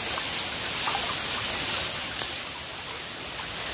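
Small shallow stream flowing over its bed, an even rushing and rippling of water, with a steady high-pitched drone above it.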